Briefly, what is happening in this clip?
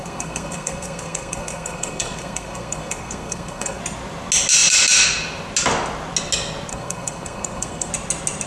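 A fork beating eggs, milk and oil in a small bowl, tapping against the sides in a rapid, faint ticking.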